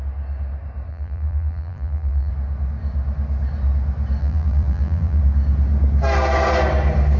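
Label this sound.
freight train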